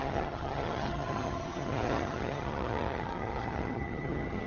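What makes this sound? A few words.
rumble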